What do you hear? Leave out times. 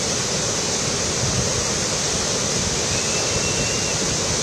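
Floodwater of a swollen river rushing over a broad rocky waterfall, a steady, even sound of falling water.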